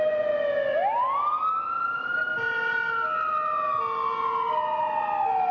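Ambulance siren wailing. Its pitch rises sharply at the start, climbs again about a second in, then slides slowly down through the rest. A fainter two-note tone alternates beneath it.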